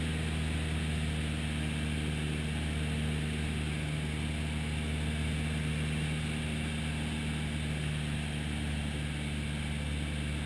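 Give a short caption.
Piper single-engine light aircraft's piston engine and propeller droning steadily in cruise flight, heard inside the cabin.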